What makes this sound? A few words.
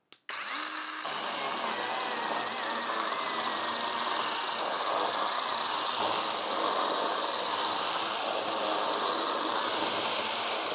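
chainsaw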